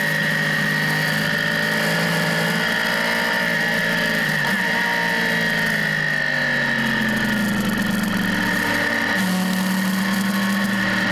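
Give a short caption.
Sport motorcycle engine at racing speed, recorded on the bike. The engine note drops and climbs again several times as the bike slows for corners and accelerates out, over a steady rush of wind noise.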